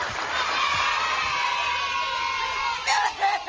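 Women shrieking in excitement: one long, high, held scream, breaking into shorter cries near the end.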